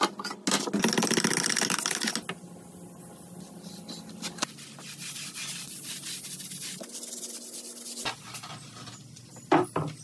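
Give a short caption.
Woodshop work sounds.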